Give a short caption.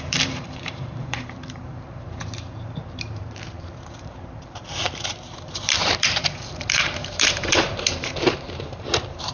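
Fingers scooping shaved ice in a foil pan with faint crackling.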